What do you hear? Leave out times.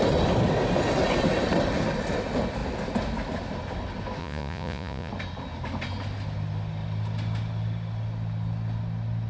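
Empty hopper cars of a freight train rolling past close by, their wheels clacking over the rail joints.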